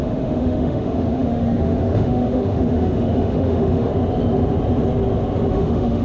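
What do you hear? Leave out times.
Hamburg S-Bahn electric train running at speed, heard from the driver's cab: a steady hum of the traction equipment over wheel-and-rail noise.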